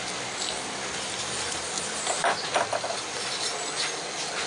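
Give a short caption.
Scattered clicks and clanks of aluminium moka pot parts and hand tools being handled and set down on a wooden tabletop.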